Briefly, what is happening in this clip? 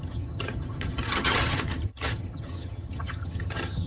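Close-up eating sounds of chole bhature: chewing, biting and wet mouth smacks, with scattered short clicks.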